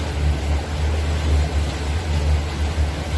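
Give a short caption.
Boat engine running steadily, a low drone, with the rush of wind and water over it.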